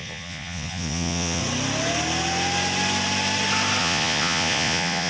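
Off-road 4x4's engine revving as the vehicle climbs over rocks: the engine note rises from about half a second in, is held high for a few seconds, then drops sharply near the end.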